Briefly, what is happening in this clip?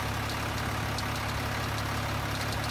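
Caterpillar C7 7.2-litre six-cylinder turbo diesel engine idling steadily.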